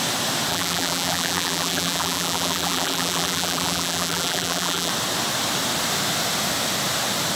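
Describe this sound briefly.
Water of a wide, multi-tiered waterfall cascading over rock slabs: a loud, steady rush of falling and churning water.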